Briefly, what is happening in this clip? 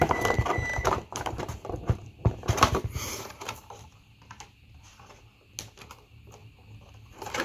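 Hands working a GoPro camera out of its cardboard insert and plastic mount.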